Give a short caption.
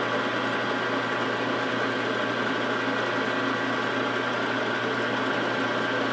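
Milling machine running steadily with a boring head turning in the bed bar hole of a tool-and-cutter-grinder base casting, boring it out. A constant machine hum with several steady whining tones that does not change.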